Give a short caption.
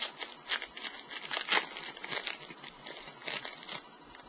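Wrapper of a Panini football card pack being torn open and crinkled by hand: a run of sharp, irregular crackles.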